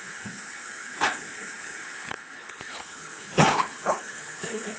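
A person coughing from a spoonful of dry ground cinnamon caught in the throat: four sharp coughs, the loudest and longest about three seconds in.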